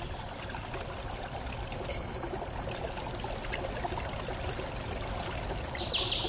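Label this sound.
stream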